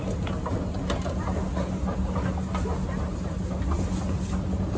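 Escalator running: a steady low mechanical hum with scattered light clicks and rattles from the moving steps.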